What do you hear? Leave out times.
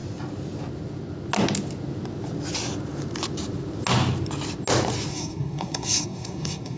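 Irregular sharp knocks and clicks, about ten of them, some in quick pairs, over a steady low hum.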